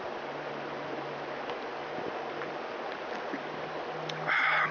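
Steady rush of the Hart River flowing over its gravel bed. About four and a half seconds in comes a short, loud breathy sound.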